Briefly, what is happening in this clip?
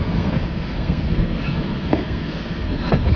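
Wind buffeting an action camera's microphone over a boat on open water, with water lapping at the hull. A few short sharp clicks and knocks sound through it.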